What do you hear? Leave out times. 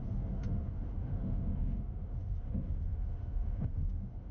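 Road and tyre noise inside the cabin of a Tesla Model X at highway speed, a steady low drone with no engine sound from the electric car, easing briefly a few times.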